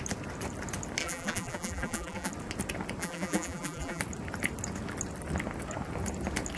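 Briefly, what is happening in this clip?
A chihuahua licking and lapping a soft jelly dog cake, a steady run of small wet clicks.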